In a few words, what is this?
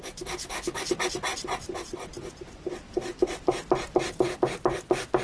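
pencil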